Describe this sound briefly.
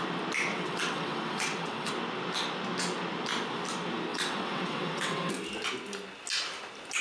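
Noisy open-mouthed chewing.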